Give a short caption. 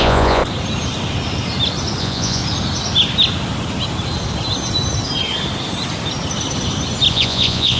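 Many small birds chirping and calling, with short high notes and quick falling whistles over a steady background hiss.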